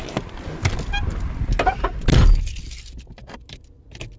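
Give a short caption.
Someone climbing into a Peugeot 207, with rustling and handling noise.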